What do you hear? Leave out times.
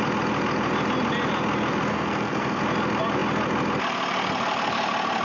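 Dodge Ram pickup's twin-turbo Cummins diesel engine idling steadily.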